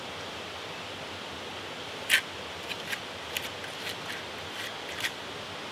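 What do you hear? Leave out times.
Trowel scraping and tapping mortar into the joints of a concrete block wall: short, sharp scrapes in small clusters, over a steady background hiss.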